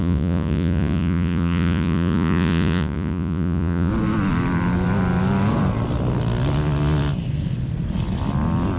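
Dirt bike engines revving on the trail, their pitch rising and falling repeatedly with throttle and gear changes.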